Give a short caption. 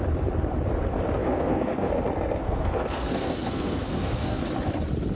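Snowboard sliding and scraping over icy, hard-packed snow, with wind rushing on the microphone; the scraping grows and fades a few times along the run.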